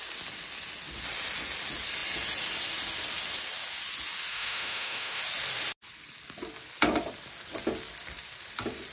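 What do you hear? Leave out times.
Marinated paneer tikka cubes sizzling steadily as they fry in hot oil in a pan. Now and then a utensil scrapes as the pieces are stirred and turned.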